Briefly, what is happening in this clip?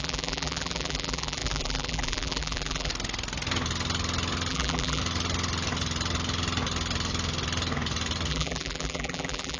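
Briggs & Stratton 300E single-cylinder lawn mower engine running steadily, being run up to operating temperature on clean oil over heavy sludge and varnish.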